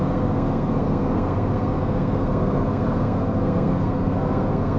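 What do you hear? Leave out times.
Heavy farm-machinery engine running steadily, a continuous even drone.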